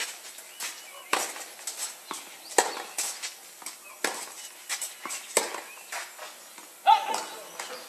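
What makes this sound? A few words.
tennis ball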